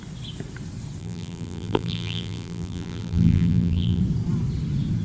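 Birds chirping now and then in short calls, a single sharp click about two seconds in, and a low rumble coming up a little after three seconds and staying to the end.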